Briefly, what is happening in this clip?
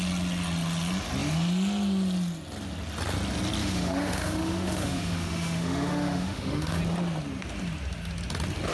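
Lamborghini Aventador LP700-4's V12 breathing through an Armytrix header-back valvetronic exhaust, idling with a string of short throttle blips that rise and fall quickly.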